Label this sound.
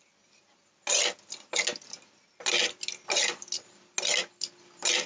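spoon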